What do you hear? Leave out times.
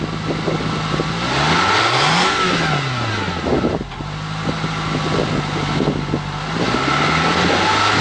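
2015 Toyota Camry XSE exhaust heard at the tailpipe.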